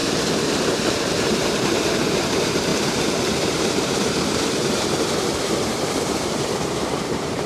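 Creek water pouring out of a culvert pipe and splashing into the pool below, a steady rush of water that eases slightly near the end.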